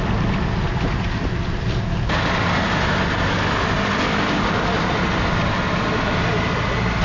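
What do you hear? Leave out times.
Wind buffeting the microphone of a camera on a moving bicycle, a steady low rumble.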